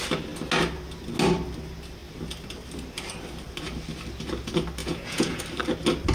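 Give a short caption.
Wiring work inside an electrical control panel: insulated wire being handled, pressed into slotted plastic wiring duct and fitted to a relay terminal, giving irregular small clicks, taps and scratches.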